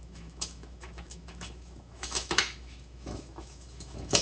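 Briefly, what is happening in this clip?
Plastic food wrap crinkling in small scattered crackles as it is stretched and pressed over a glass bowl.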